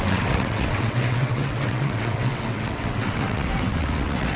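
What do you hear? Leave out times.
Steel roller coaster car running along its track overhead.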